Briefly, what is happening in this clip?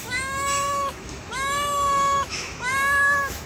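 Young tabby-and-white cat meowing over and over.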